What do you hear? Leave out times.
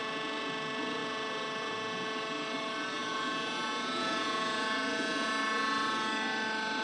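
Worm screen centrifuge running on its test run after a rebuild with new main drive and gearbox bearings.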